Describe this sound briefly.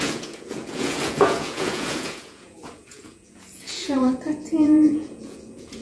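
Bakeware and plastic kitchen gadget parts being handled during unboxing. There is irregular clattering and knocking of a metal muffin tin and loaf pan and the clear plastic pieces of a vegetable shredder, mixed with rustling of packaging.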